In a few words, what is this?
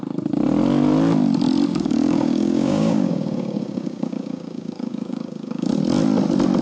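ATV engine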